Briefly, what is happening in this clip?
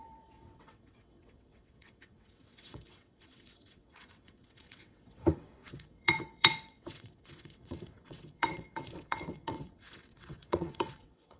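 Wooden spoon knocking and scraping against a ceramic bowl while stirring and scooping food, each knock making the bowl ring briefly.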